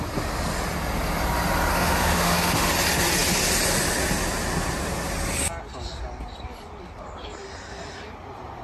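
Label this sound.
train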